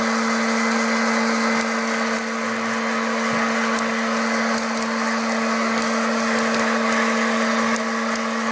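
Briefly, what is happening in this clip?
Hot-air popcorn maker, used as a coffee roaster, running steadily mid-roast: a constant motor hum under the rushing of its fan's hot air.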